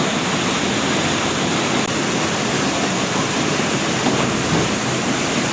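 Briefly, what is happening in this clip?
Steady rushing of a waterfall and cascading mountain stream in a narrow rock gorge.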